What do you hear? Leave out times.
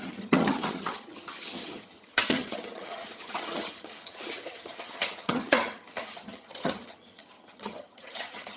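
Plastic headphones and their cables being handled on a wooden tabletop: irregular knocks, clicks and rustling as they are picked up, untangled and set down.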